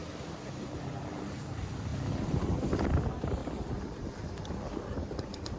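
Wind buffeting the microphone on a ferry's open deck over the rush of water, swelling louder about two and a half seconds in.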